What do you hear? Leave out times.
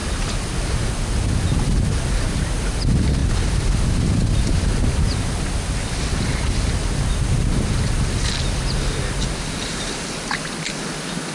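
Wind buffeting an action camera's microphone in gusts.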